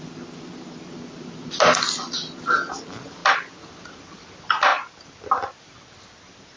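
A handful of short, sharp knocks and clatters, as of hard objects being handled and set down, over a faint low hum that fades out partway through.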